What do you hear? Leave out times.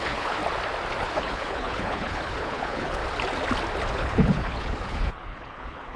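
River water rushing and splashing around a paddled canoe, with wind rumbling on the microphone and a few sharp knocks.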